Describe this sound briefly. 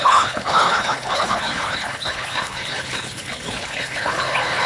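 Muscovy ducks and chickens feeding together at a trough.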